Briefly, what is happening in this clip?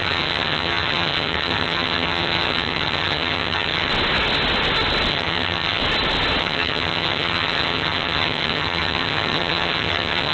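Loud, steady hiss of static noise with no speech in it, broken only by a few faint clicks.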